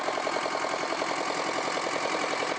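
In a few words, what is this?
tractor engine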